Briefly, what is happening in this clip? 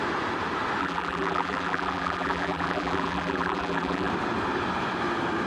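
Container freight train hauled by two electric locomotives passing close by: a steady rumble and rattle of wagon wheels on the rails.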